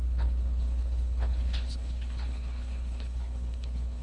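A steady low electrical hum, with a few faint, irregular clicks and taps from hands rounding a ball of bread dough and setting it on a baking tray.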